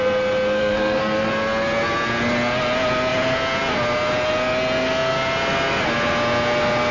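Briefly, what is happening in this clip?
Onboard sound of the Benetton's 3.0-litre Renault V10 Formula 1 engine at high revs under full throttle.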